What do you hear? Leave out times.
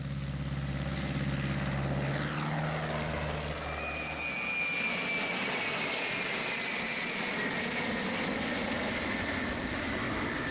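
A run of low aircraft passes. An Alouette III helicopter's rotor and turbine sound first.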